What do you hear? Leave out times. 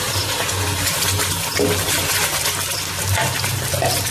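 Melted butter sizzling in a nonstick pan as a thick tomato and onion paste is scraped into it. A wooden spatula gives a few sharp clicks against the steel bowl.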